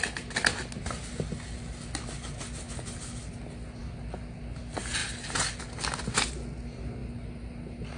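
A paper seed packet crinkling and rustling as it is handled and shaken to tip seeds into a palm, in short bursts near the start and again past the middle.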